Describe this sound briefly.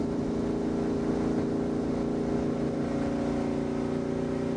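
Stock car's V8 engine running hard at steady high revs, heard from inside the cockpit.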